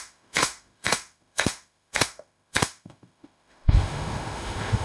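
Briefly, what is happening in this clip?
Nail gun firing brads into a pine board with sharp single shots.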